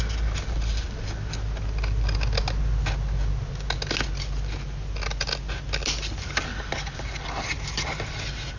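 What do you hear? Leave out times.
Scissors cutting through paper card in a long run of irregular snips.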